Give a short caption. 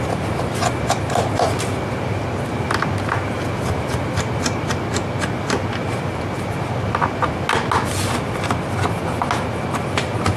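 Scattered sharp clicks and taps of hands and small tools on a Lenovo Yoga 710 laptop's bottom case, irregular, with a few much louder knocks.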